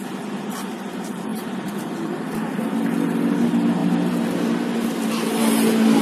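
Street noise with a motor vehicle engine running, a steady hum that grows louder over the second half. A light click about a second in.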